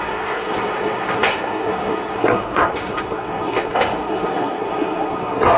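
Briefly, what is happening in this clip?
Sharp metal clicks and knocks as the metal frame rails and rods of a dish-drainer rack are handled and fitted together.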